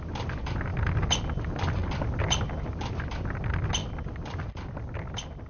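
Kick scooter rolling along: a steady low rumble of its small wheels, with a short high squeak about every second and a half and lighter clicks in between.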